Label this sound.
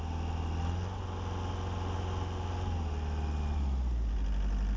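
diesel engine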